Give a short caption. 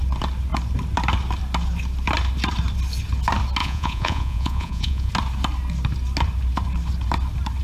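Paddleball rally: a rubber ball is struck by solid paddles and hits a concrete wall, giving sharp, irregular knocks.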